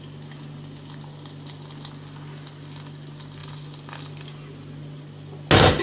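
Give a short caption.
Freshly boiled water pouring from a glass electric kettle into a paper instant-noodle bowl, a faint steady splashing hiss.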